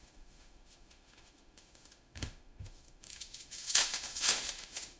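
Foil trading-card pack wrapper being torn open and crinkled by hand, in a few short rips about two seconds in and again around three and a half seconds in.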